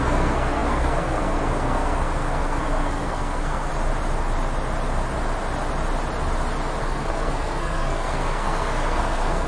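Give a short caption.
Busy city street traffic.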